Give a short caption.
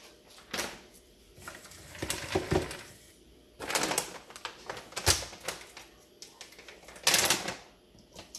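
Roasted peanuts clattering into a plastic blender pitcher as they are poured from a bag: scattered rattles and clicks.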